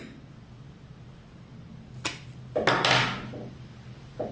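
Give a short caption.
Makeup products and tools being handled, giving several separate clicks and knocks of small hard objects.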